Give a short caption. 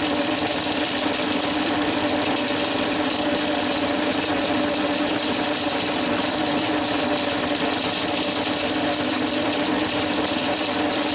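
Standard drill press running steadily with a homemade single-point cutter boring out a cylinder bore in a VW Beetle 1200 crankcase: an even machine hum with a high whine over the cutting noise.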